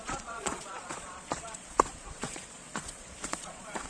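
Footsteps on a rocky dirt trail, an uneven walking rhythm of short scuffs and knocks on loose stones, with one sharper knock about halfway through.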